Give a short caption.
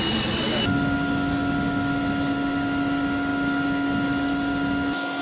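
Helicopter engine noise with a steady whine and level tones.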